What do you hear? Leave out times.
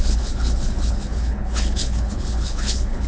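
Hand-twisted spice grinder grinding Chef's Blend seasoning, a steady run of quick rasping clicks.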